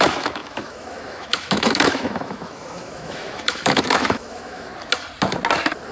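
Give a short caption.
Skateboard wheels rolling on asphalt, broken over and over by sharp wooden clacks of the tail popping and the board slapping back down, as ollies are tried over an upright traffic cone.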